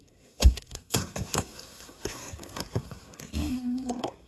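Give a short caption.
Cardboard box flaps being pulled open by hand, with scattered crackles, scrapes and knocks of cardboard.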